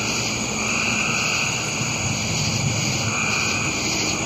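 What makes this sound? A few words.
frogs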